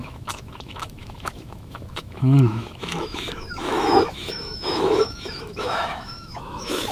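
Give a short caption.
Chapaguri noodles being slurped and chewed with many small wet clicks and several short slurps.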